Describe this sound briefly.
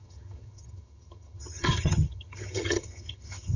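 A person chewing and crunching food: irregular crunches and mouth clicks, with a few dull thumps.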